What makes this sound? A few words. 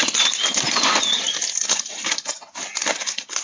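fish flopping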